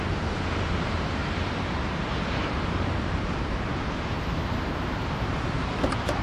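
Steady road traffic noise with a low car engine hum. Two sharp clicks come close together near the end.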